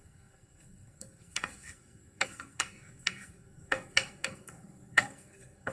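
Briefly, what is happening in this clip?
Wooden spatula knocking and scraping against a frying pan while a thin coconut-milk gravy is stirred.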